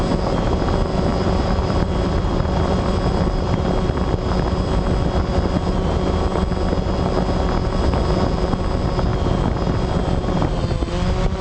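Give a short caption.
DJI Phantom quadcopter's electric motors and propellers buzzing steadily in flight, heard close up from the camera on board, with several whining tones over a dense low hum.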